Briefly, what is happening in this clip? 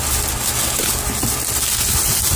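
Plastic shrink wrap on a cardboard box being slit with a utility knife and peeled off.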